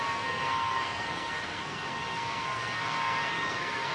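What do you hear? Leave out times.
Jet airliner engines running at taxi power.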